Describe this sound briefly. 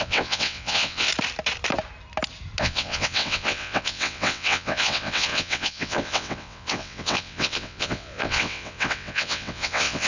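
Wooden sticks knocked and tapped together in a loose, irregular rhythm of sharp clacks, several at once, some hits ringing briefly.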